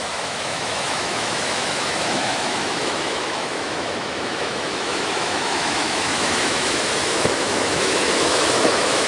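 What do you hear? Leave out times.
Ocean surf breaking on a rocky shore.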